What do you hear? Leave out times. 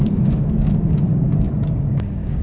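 Pickup truck driving, heard from inside the cab.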